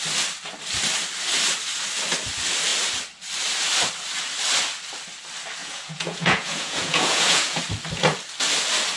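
Thin plastic bag rustling and crinkling as it is pulled down off a wooden tool chest, with a few sharper crackles, loudest about two-thirds of the way through and near the end.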